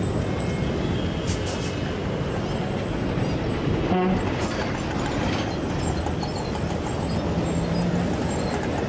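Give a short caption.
Dense city road traffic: buses, auto-rickshaws and motorbikes running past in a steady, loud din, with horns sounding now and then.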